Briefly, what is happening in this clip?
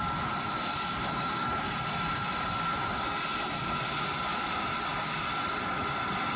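The twin Pratt & Whitney F119 turbofans of an F-22 Raptor running at ground idle: a steady high whine over a rushing noise.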